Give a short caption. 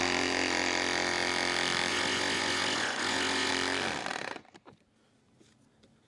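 Handheld cordless saw cutting through a motorcycle saddlebag lid, its motor whine wavering in pitch as it is worked along the line.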